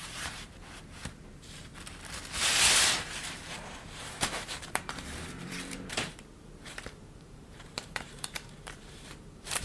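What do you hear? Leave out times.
Shiny plaid fabric sheet rustling and crinkling as a wand cat teaser is pushed and dragged under it, in irregular swishes.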